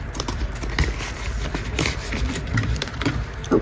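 Light rustling and scattered soft clicks of paper banknotes and a binder's clear plastic cash pocket being handled.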